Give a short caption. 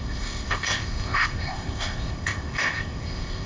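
A handful of light clicks and knocks from a metal ruler and foam-core board being handled on a tabletop.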